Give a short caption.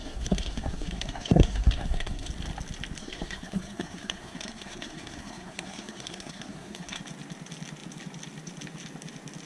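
Underwater sound picked up through a diving camera's housing.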